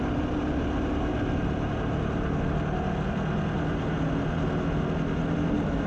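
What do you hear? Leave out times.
Motorcycle engine running while riding, over a steady rushing noise.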